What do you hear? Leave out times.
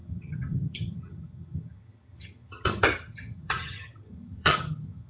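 A handful of sharp clicks and knocks, about five of them.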